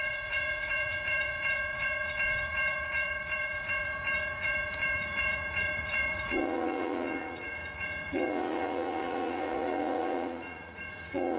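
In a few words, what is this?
train horn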